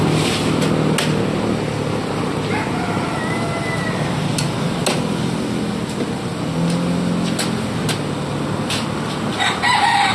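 Steel cleaver chopping chicken on a wooden chopping block, with about eight sharp chops spread through. In the background a rooster crows faintly about two and a half to three and a half seconds in, and chickens call in a short choppy burst near the end.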